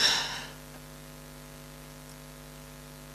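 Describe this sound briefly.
A person crying.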